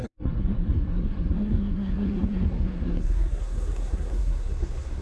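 Van engine and road noise heard from inside the cab: a steady low rumble with a steady hum over it that stops about three seconds in, while the rumble carries on.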